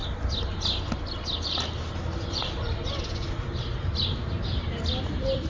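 Small birds chirping, a run of short falling chirps about two or three a second, over a low steady rumble.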